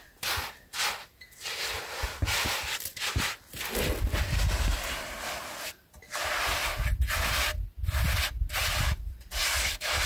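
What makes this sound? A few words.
trowel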